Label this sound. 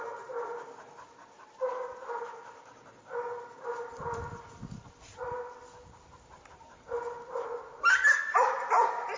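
dog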